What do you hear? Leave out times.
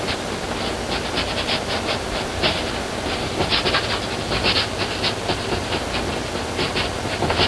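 Paintbrush working acrylic paint onto a canvas.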